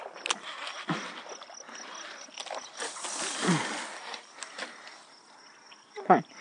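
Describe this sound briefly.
Insects trilling steadily in one high, faintly pulsing tone.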